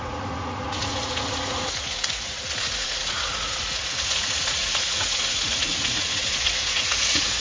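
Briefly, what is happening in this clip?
Pieces of fatty pork sizzling as they fry in a frying pan, with a few sharp taps and scrapes from a wooden spatula stirring them.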